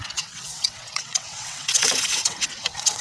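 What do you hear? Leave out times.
Two Beyblade Burst spinning tops whirring in a plastic stadium.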